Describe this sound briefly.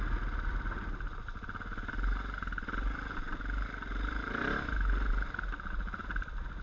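Dirt bike engine running under way, its note swelling and easing with the throttle over a deep low rumble.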